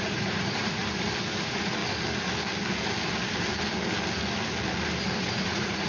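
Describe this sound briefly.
Low, steady hiss of a thick cornflour custard simmering and bubbling in a pan over a high gas flame.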